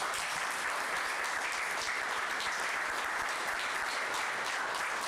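Audience applauding: many hands clapping in a loud, steady, dense patter.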